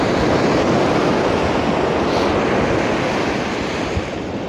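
Sea surf washing onto a beach, a steady rush that swells slightly and then slowly eases off, with wind buffeting the microphone.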